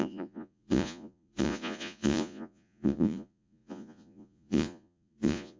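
Claw hammer striking the shards of a smashed glass jar on a wooden board: a series of about ten sharp blows, roughly one every two-thirds of a second, each with a brief clink of glass pieces.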